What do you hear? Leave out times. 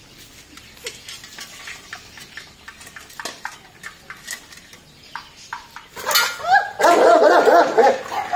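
A dog eats from a steel bowl with scattered sharp clicks and clinks.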